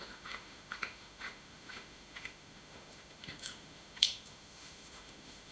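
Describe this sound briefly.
A person chewing a mouthful of mushroom and cheese pizza, faint wet clicks of the mouth every so often.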